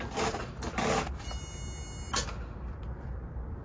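Waterproof nylon tarps rustling as they are handled next to a kerosene heater, followed by a high buzz lasting about a second that ends in a sharp click.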